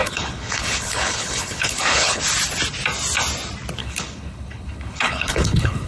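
Scattered light metallic clicks of a breaker bar and socket being worked against a tight motorcycle frame bolt, with one louder knock near the end.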